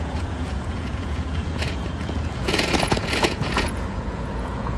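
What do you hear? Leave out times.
Ride noise from an e-bike moving through city streets.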